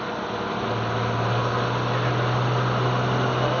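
Single-turbo Caterpillar diesel in a modified semi pulling truck running at the start line. Its note steps up a little about a second in and then holds steady while the sound slowly grows louder.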